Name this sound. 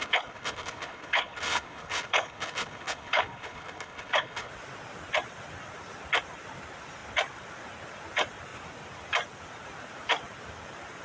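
clock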